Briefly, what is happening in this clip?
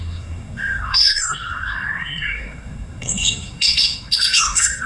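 Orange-headed thrush singing.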